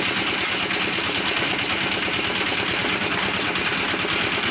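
Homemade rock crusher running under load, breaking the stones fed into its hopper: a steady, dense clatter of rock on steel over the machine's running hum.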